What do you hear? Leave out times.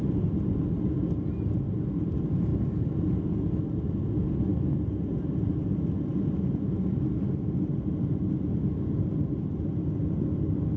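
Boeing 737-600 jet engines at takeoff thrust heard from inside the cabin.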